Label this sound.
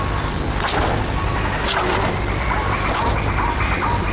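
lion urine spray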